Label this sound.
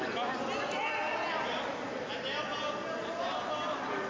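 whistle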